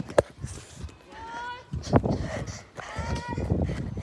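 Footsteps of a person running with the recording phone, with handling knocks and short vocal sounds over them.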